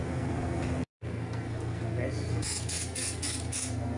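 Paint spray gun firing a quick run of about five short bursts of spray, starting about halfway through, over a steady low hum. The sound drops out briefly about a second in.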